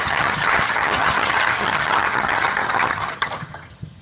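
Church congregation applauding, the clapping dying away near the end.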